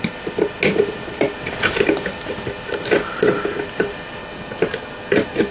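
Needle-nose pliers gripping and slipping on a very tight slotted ring nut on a radio control panel's front: a string of small, irregular metal clicks, about two or three a second.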